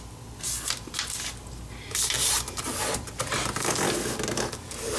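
Origami paper being folded and creased by hand: scattered soft rustles, brief scrapes and light taps of paper against paper and the board.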